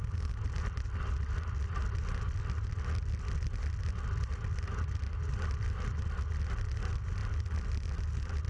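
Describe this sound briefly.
Steady, loud wind rumble buffeting a handlebar-mounted camera's microphone as a road bike rides along at speed, over a fainter rush of tyres on asphalt.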